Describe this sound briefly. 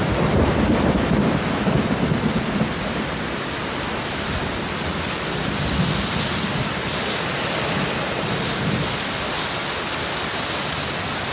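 Steady rain falling, with low rolling rumbles of thunder that swell and fade several times.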